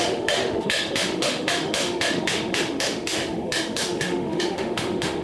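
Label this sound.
hammer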